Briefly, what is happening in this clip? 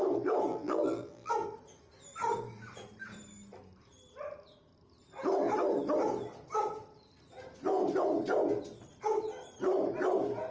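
Dog barking in runs of several quick, loud barks.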